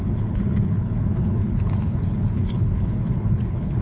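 Steady low road and engine rumble heard from inside a moving car's cabin, with a few faint clicks.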